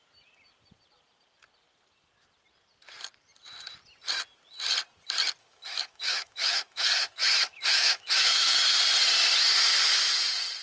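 Power drill boring a hole into the end grain of a black walnut handle. About ten short trigger pulses come closer and closer together, then the drill runs steadily for about three seconds and stops abruptly near the end.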